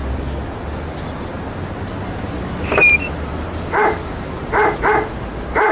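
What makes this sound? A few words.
dog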